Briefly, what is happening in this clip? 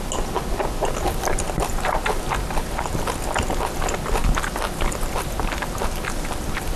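Close-miked chewing of a mouthful of kimchi stew and rice.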